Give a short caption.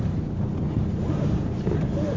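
Steady low hum of a stationary car running at idle, heard inside the cabin, with scattered rustles and small clicks of people shifting about and handling things.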